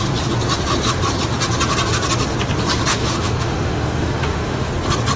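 Paintbrush bristles scratching and dabbing over a canvas with heavy-body acrylic paint, in a quiet run of short, quick strokes.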